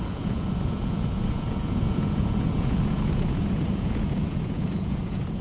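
Wind rushing over the camera microphone, mixed with the steady drone of a Yamaha NMAX 155 scooter's engine at cruising speed. The noise swells slightly midway and eases off near the end.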